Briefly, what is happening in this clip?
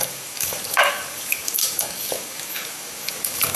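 Kitchen handling sounds: scattered clicks and knocks of ingredients and utensils against a stainless steel food-chopper bowl.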